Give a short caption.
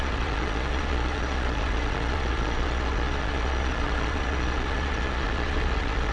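The diesel engine of a 50-ton Miller Industries Vulcan 950 rotator tow truck running steadily with a deep rumble.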